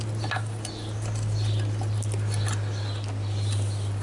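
A steady low hum throughout, with a sharp click about half a second in and scattered light clicks of metal parts being handled on a motorcycle engine. Faint bird chirps are audible behind them.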